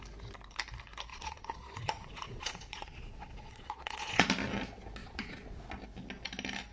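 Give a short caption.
Small plastic toy kitchen pieces clicking and tapping against a glass dish as they are handled, in scattered light knocks.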